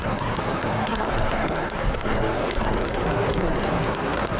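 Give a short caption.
Steady rush of fast, turbulent river water, with people's voices over it.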